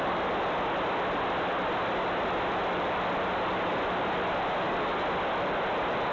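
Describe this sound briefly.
Radio-controlled Piper L-4 scale model plane in flight, heard from on board: a steady motor-and-propeller drone with one held tone, under loud wind rush on the microphone.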